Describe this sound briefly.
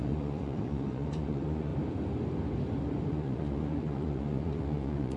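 Steady, even cabin noise of a jet airliner in flight: engine and airflow noise, heaviest in the low range. A few faint clicks are heard over it.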